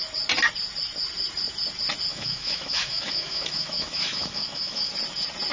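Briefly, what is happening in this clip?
Crickets trilling steadily at a high pitch, with a metal ladle clinking against the pan now and then.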